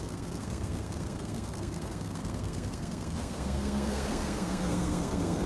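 Two supercharged nitromethane Funny Car V8 engines running at the starting line, a dense rumble with steady low tones. They grow louder from about halfway through as the cars stage and launch.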